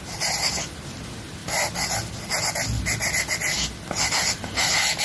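Pen writing on a paper textbook page: faint scratching in a series of short strokes with brief pauses as a word is handwritten.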